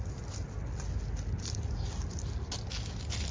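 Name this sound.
dog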